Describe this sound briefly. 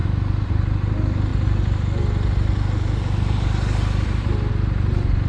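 Benelli 300 motorcycle's parallel-twin engine running steadily under way.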